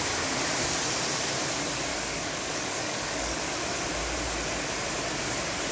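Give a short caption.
Steady, even rushing hiss of a thunderstorm downpour and water over a flooded street.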